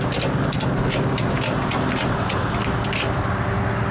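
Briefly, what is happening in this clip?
Rollback tow truck's diesel engine running steadily at idle.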